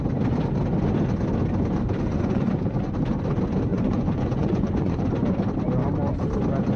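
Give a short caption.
Wooden roller coaster train being hauled up its chain lift hill: a steady, continuous clatter of the lift chain and anti-rollback dogs under the cars, with riders' voices now and then.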